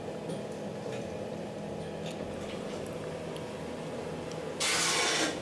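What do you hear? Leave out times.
KONE traction elevator's sliding doors closing.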